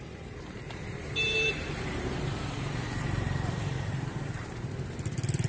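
A motor vehicle's engine running past, growing louder toward the end, with a brief horn toot about a second in.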